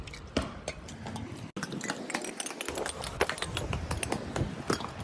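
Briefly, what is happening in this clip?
A hand squeezing and lifting soaked dried squid pieces in water in a metal pot: a run of wet squelches, drips and small splashes.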